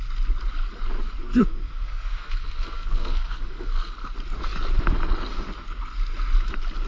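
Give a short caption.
Water sloshing and splashing against a stand-up paddleboard and paddle as it is paddled through a swell, with a steady low rumble of wind on the microphone.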